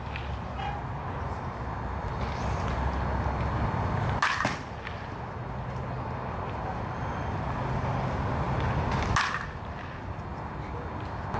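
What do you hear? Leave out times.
A baseball bat striking pitched balls.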